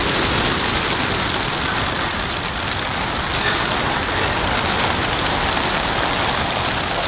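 A large flock of racing pigeons released at once from a transport crate, their massed wingbeats making a loud, steady rush.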